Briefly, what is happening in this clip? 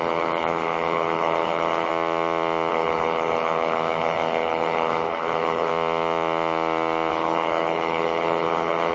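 1947 HP Series I 3.5 cc spark-ignition model aero engine running flat out, turning a 10x5 wooden propeller with a steady high-pitched buzz.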